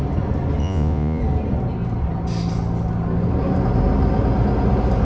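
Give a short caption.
MAN Lion's City Hybrid bus's 10.5-litre MAN D2066 inline-six diesel running as the bus drives.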